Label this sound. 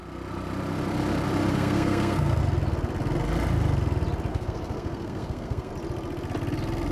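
motorcycle rickshaw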